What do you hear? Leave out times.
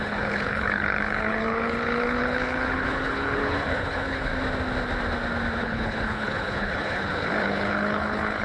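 Suzuki GSX-R 750's inline-four engine running on a motorcycle at road speed, its revs rising and falling gently and repeatedly through a series of bends. Low wind rush on the helmet-mounted microphone runs underneath.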